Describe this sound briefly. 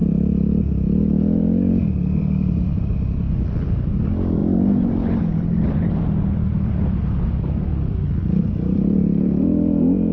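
Motorcycle engine running under way.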